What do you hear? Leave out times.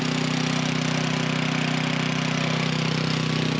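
Portable generator's engine, retrofitted with a Thunderstorm Generator unit, running steadily at a constant speed.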